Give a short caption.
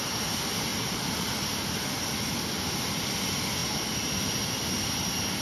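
TS-11 Iskra's turbojet engine running on the ground with a steady rushing noise and a high whine.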